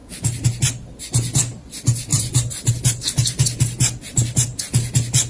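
Rocket-style rubber bulb air blower squeezed again and again, giving a quick, even series of short puffs of air, about three or four a second.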